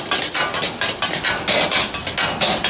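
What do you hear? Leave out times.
Stir-frying rice in a wok.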